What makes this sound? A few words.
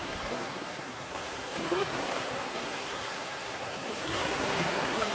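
sea waves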